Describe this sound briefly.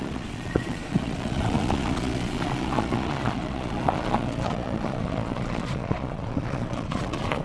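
Subaru Outback driving slowly over slickrock and a gravel track, its tyres crunching and popping small stones over the low sound of the running engine.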